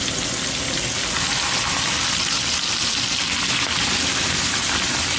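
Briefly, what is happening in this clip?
Seasoned snapper frying in hot oil in a pan.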